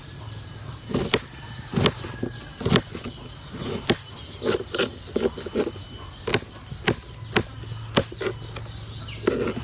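A kitchen knife dicing a cucumber, the blade knocking down on the surface beneath in sharp, irregular chops: about eight loud knocks with softer ones in between.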